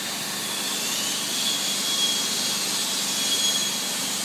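Steady mechanical hum with a faint high whine: the running noise of machinery on a motorhome assembly floor.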